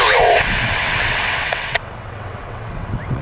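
A voice transmission over a radio scanner, thin and hissy, ends about half a second in. The radio hiss carries on and cuts off abruptly about two seconds in, leaving faint outdoor wind and a low distant rumble.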